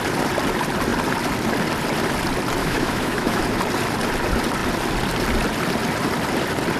Pikes Peak Greenway Trail, Colorado Springs, CO, USA - Monument Creek Rapids
Water moving over rocks and submerged PVC pipe in a small waterfall in Monument Creek